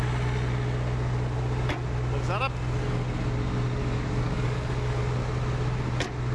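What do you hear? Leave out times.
Diesel engine idling with a steady low drone.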